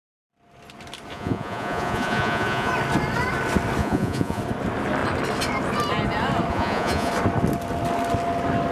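After a second of silence, the sound of an open-air tour bus on the move fades in: wind on the microphone, road and engine noise, and indistinct passenger voices. A steady thin whine runs through most of it.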